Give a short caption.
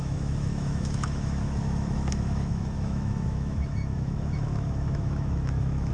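CFMOTO UForce side-by-side's engine running steadily at trail speed, a low even drone, with a few faint ticks late on.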